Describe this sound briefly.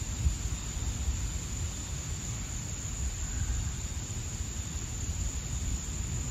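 Insects droning steadily in the woods, one continuous high-pitched buzz, over a low rumble.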